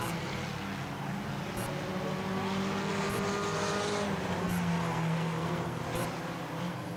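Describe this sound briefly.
Several enduro race cars' engines running laps on a short oval, swelling and fading and gliding up and down in pitch as the cars go by.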